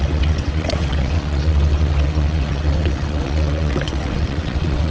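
Ambience aboard a bass boat on a lake: a low, uneven rumble with faint water lapping at the hull and a few light clicks.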